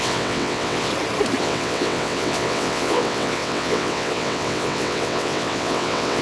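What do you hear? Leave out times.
Steady rush of a forest stream flowing.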